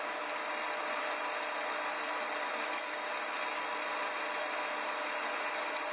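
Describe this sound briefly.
Soy protein chunk extrusion line running steadily: a constant machine noise with a dense, even rattle and a steady hum, as extruded chunks pour out of the outlet onto a sack.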